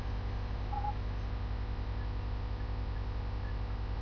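Steady low electrical mains hum with a background hiss, with a faint short tone about a second in.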